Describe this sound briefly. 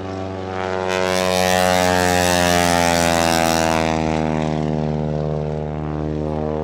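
Piston engine and propeller of a smoke-trailing aerobatic airshow plane at high power, a loud pitched drone whose pitch slowly shifts.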